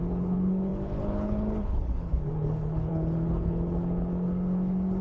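Mercedes-Benz 190E 2.5-16 Evo II's four-cylinder engine pulling under acceleration while driving. Its pitch rises, falls once with an upshift about two seconds in, then climbs steadily again.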